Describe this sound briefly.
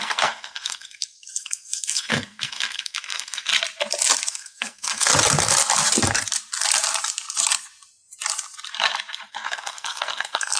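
Plastic packaging crinkling and tearing as a miniature toy kitchen set is unboxed: repeated bursts of rustling broken by sharp clicks and taps of small plastic pieces.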